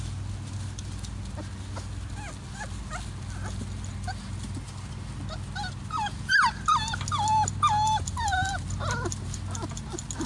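Four-week-old Labrador Retriever puppies whimpering: a run of short high whines, each falling in pitch. They are loudest and come close together a little past halfway, then thin out.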